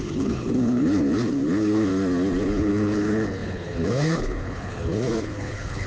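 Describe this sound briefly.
Yamaha 250 two-stroke dirt bike engine revving hard and falling off again and again as the rider pins the throttle out of turns and shuts off before corners and jumps.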